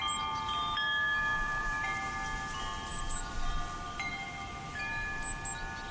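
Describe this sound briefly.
Wind chimes stirred by the breeze, ringing a shifting cluster of long-sustained notes, struck irregularly throughout.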